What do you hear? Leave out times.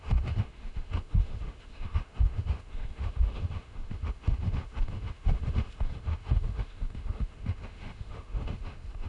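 Wind buffeting a camera microphone outdoors: a continuous low rumble broken by many irregular thumps.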